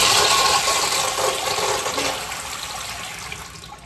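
Flushometer toilet flushing: water rushing through the bowl, fading steadily over the few seconds.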